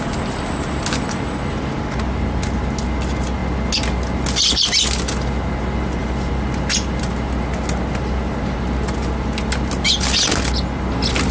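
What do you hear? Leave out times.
Eurasian tree sparrows' wings fluttering as they land and scuffle on a woven bamboo tray.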